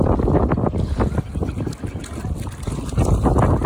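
Gusty wind buffeting a phone microphone, a loud uneven rumble, with shallow seawater splashing around a wading toddler.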